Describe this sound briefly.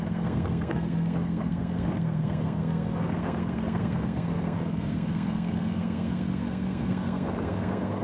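Vintage Vespa scooters' two-stroke engines running at a steady cruise, heard from the back of a moving scooter with road and wind noise.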